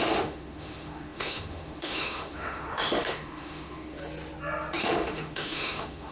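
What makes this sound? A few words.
spoon stirring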